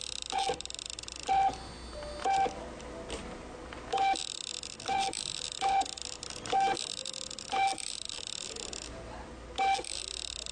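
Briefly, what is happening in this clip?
Extruder stepper motor of a homemade RepRap Prusa Air 2 3D printer feeding filament in short pulses.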